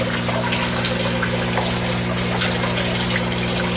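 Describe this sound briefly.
Water trickling and dripping steadily in a small indoor aquaponics system, over a steady low hum.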